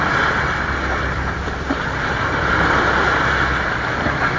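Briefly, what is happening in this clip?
Small waves breaking and washing over sand and around rocks, a continuous hiss that swells and eases as each wave comes in, with a steady low rumble underneath.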